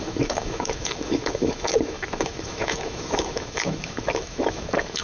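Close-miked biting and chewing of a steak and cheese quesadilla: irregular sharp clicks and crackles, several a second. The loudest come about one and a half, three and a half and four and a half seconds in.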